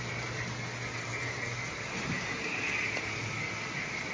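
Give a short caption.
O-gauge model trains running on three-rail metal track: a steady rolling rattle of wheels and electric motors, with a low electric hum that comes and goes.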